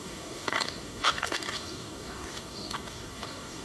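Footsteps close to the microphone: a few sharp steps in the first two seconds, the loudest just over a second in, then only faint outdoor background.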